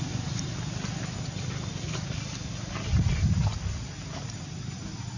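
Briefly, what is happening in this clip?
Steady high-pitched drone of insects, with a low rumble underneath.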